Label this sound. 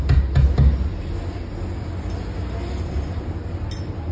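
knocks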